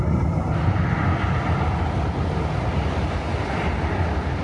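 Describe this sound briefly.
Steady rushing noise of wind on the microphone and sea surf.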